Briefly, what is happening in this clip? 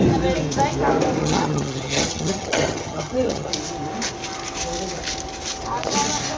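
People talking, with a few sharp knocks and clicks mixed in.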